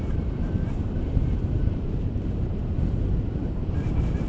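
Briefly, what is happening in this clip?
Wind buffeting an action camera's microphone during a tandem paraglider flight: a loud, steady rumble. A faint high tone comes and goes several times.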